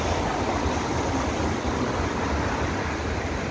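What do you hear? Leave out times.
Steady outdoor city ambience: a low, fluctuating rumble of distant traffic mixed with wind buffeting the microphone.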